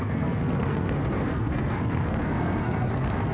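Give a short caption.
Dense barrage of aerial firework shells bursting, the booms running together into a steady, loud low rumble.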